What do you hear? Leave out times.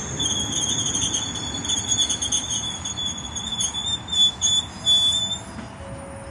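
London Underground Jubilee line 1996-stock train pulling into the platform and braking to a stop.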